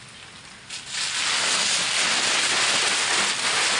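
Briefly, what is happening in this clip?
Cooking fire crackling with scattered small pops.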